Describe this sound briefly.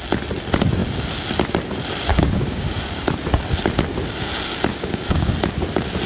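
Fireworks display.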